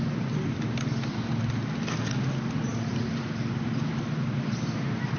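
Outdoor ambience: a steady low hum under a faint hiss. There is one sharp click about a second in and a couple of fainter ticks soon after.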